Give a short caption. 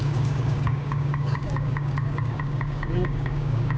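A cleaver chopping and tapping on a round wooden cutting board, with several quick runs of rapid strokes. Under it are a steady low hum and the sizzle of a flat griddle.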